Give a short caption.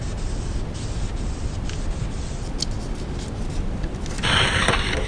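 Hand burnishing the back of a photocopy to transfer it with eucalyptus oil: soft rubbing and scratching of paper.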